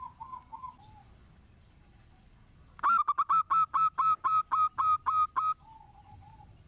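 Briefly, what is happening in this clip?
Zebra dove (perkutut) cooing.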